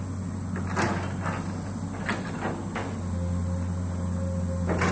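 Komatsu amphibious excavator running steadily while it digs, with a higher whine joining in for a second or so about three seconds in and several short clunks as the arm and bucket work.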